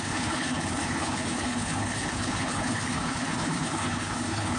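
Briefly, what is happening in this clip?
Claas Jaguar 850 forage harvester running under load while chopping maize: a steady engine drone with several constant whining tones, one of them high-pitched.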